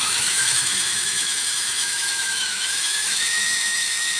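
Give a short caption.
Electric drill boring into the hardened steel bearing press ring on a car's rear axle shaft.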